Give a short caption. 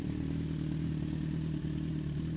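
Suzuki GSX-R1000 K7's inline-four engine, loud through a carbon Scorpion exhaust with the baffle removed: revved hard several times in quick succession.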